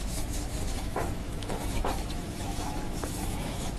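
Cloth rag rubbing and wiping a dirt bike's disc brake rotor clean, with a few brief clicks as the hand and wheel shift.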